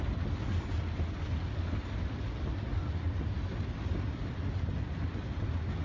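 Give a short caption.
Steady low drone of a car's engine and tyres heard inside the cabin while driving slowly through floodwater, under a constant even hiss of water.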